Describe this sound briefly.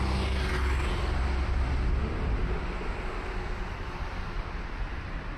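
A car passing close by on a city street.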